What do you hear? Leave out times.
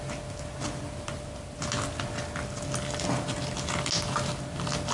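Homemade slime with toothpaste kneaded into it, worked and stretched between the hands.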